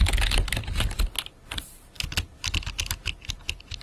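Typing on a laptop keyboard: quick, irregular keystroke clicks, with a short pause about one and a half seconds in.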